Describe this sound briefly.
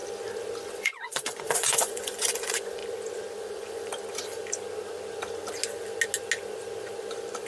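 Carpet shampoo poured cupful by cupful from a measuring cap into a carpet cleaner's plastic water tank.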